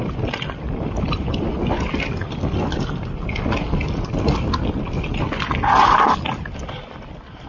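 Mountain bike rolling over rocky singletrack: a steady rush of tyre noise on stones with many small rattles and clicks from the bike, and wind buffeting the camera microphone. About six seconds in a short squeal is the loudest sound, and after it the noise dies down as the bike slows.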